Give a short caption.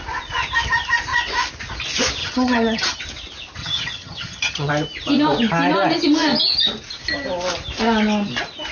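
Chickens clucking close by, mixed with people chatting over a meal.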